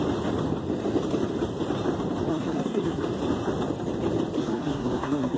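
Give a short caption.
Long freight train of open-top wagons rolling past on the track.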